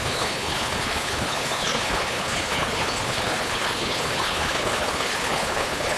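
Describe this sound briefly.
Outdoor ambience: a steady rushing noise, with brief high chirps scattered through it, like small birds calling.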